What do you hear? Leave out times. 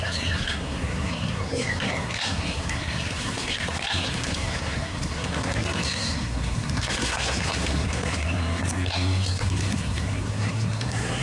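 Hybrid mallard ducks making occasional short calls, among scattered brief sharp sounds.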